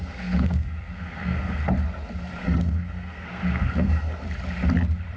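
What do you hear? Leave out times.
Rowing shell under way at a steady stroke rate of 28.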